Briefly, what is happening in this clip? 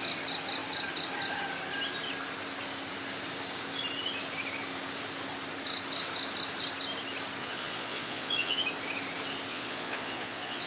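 Dense insect chorus: a steady, fast-pulsing high trill.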